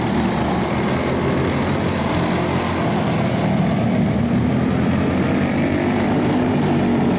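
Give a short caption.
Several quarter midget race cars' single-cylinder Briggs & Stratton Animal engines running flat out together in a pack, a continuous buzzing drone that swells and eases as the cars come past and move away around the oval.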